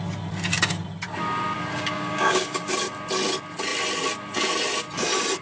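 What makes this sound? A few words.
metal abrading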